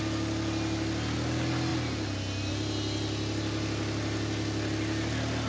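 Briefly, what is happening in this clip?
Toyota Land Cruiser engine running at steady, held revs.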